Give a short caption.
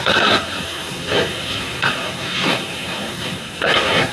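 Slotted plastic spatula knocking and scraping against a pan while tossing pasta: a handful of short knocks and scrapes.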